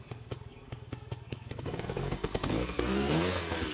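Trials motorcycle engine idling, then revved hard about two seconds in as the bike climbs onto a rock, its pitch rising and then falling away near the end.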